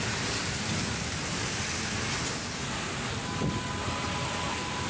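Steady rushing wind and road noise from a moving vehicle on the phone's microphone. A faint steady tone joins about three and a half seconds in.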